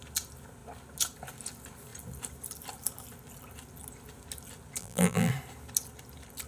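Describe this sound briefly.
Close-up mouth sounds of eating.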